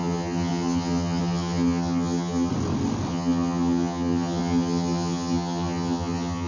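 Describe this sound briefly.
Go-kart engines running, a steady dense drone that holds without clear rises or falls.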